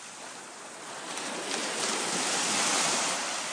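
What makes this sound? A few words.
wind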